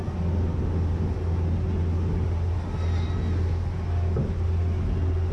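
Motorboat under way at speed: a steady low engine drone mixed with the rush of the wake and wind.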